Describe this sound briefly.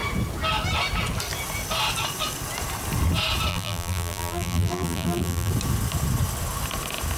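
A flock of hens clucking.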